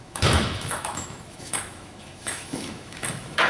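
A table tennis rally in a large hall: a heavy thud on the floor as the serve is struck, about half a second in, then the sharp clicks of the ball off bats and table at an irregular pace until the point ends.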